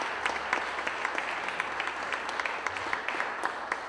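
Audience applauding steadily, many overlapping hand claps.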